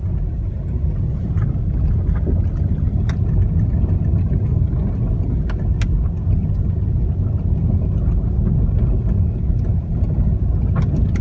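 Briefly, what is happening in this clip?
Steady low rumble of a car being driven, heard from inside the cabin, with scattered light clicks and knocks over it.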